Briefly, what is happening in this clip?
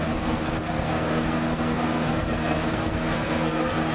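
Vintage Westinghouse AW12-1 box fan with a Marco motor and a wide plastic blade, just switched to high.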